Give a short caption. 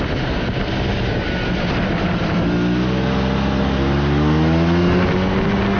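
Yamaha Bravo snowmobile's single-cylinder two-stroke engine running under way.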